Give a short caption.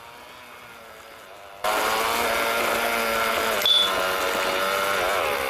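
Motorized bicycle's small gasoline engine running on the move, its pitch rising and falling again and again as the throttle is opened and eased.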